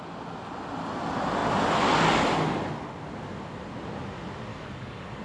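Steady road noise under a passing vehicle's tyres hissing on the wet road, swelling to a peak about one and a half seconds in and then fading.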